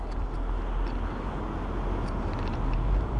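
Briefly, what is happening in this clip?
A car driving through deep floodwater, its wheels throwing up a wave of splashing water.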